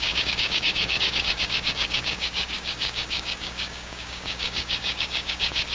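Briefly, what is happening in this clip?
A chorus of small night animals trilling.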